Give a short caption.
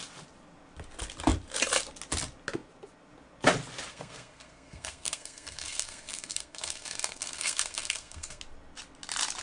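Silver foil wrapper of a trading-card pack crinkling and tearing as it is opened by hand, in irregular crackles with short quiet gaps.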